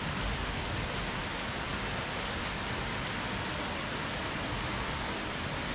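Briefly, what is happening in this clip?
Heavy rain falling steadily, a dense even hiss.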